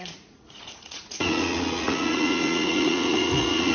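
Electric deli meat slicer switched on about one and a half seconds in, its motor and spinning blade running with a steady whine while it cuts thin slices of cured beef.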